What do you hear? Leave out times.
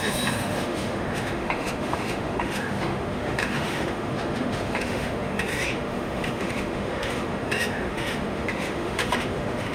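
Metal spoon scraping and clinking against a stainless steel thali plate, in irregular taps and scrapes, over a steady background hum.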